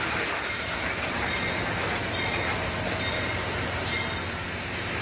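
Amtrak passenger train hauled by two GE Genesis diesel locomotives moving slowly on station track, the engines running steadily, with a few wheel clicks over rail joints in the first second or so.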